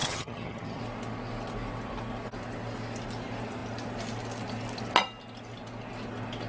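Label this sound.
frying food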